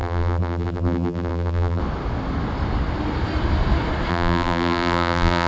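Steady low rumble of road traffic on the bridge overhead, with one vehicle growing louder near the end.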